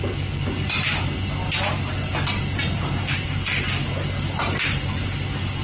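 Snooker cue and balls clicking: several sharp knocks at irregular spacing, some in quick pairs like a cue tip striking the cue ball and the cue ball then hitting an object ball. A steady low hum runs underneath.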